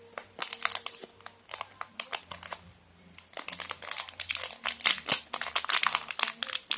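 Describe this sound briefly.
Thin plastic packaging bag crinkling as it is handled and opened by hand.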